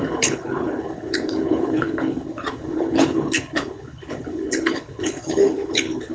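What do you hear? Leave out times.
A person chewing sushi with wet, squishy mouth sounds and many small irregular clicks.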